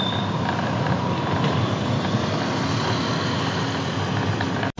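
Street traffic noise, with a motorcycle passing close by. It is a steady, even rumble and hiss that cuts out for an instant near the end.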